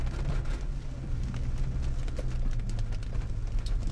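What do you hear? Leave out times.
Car engine and road hum heard inside the cabin, steady and low, with rain striking the car as many small sharp ticks.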